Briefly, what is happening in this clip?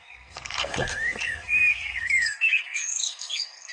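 Small birds chirping continuously.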